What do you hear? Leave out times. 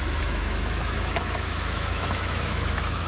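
Land Rover Discovery 4 driving slowly through a rocky stream crossing.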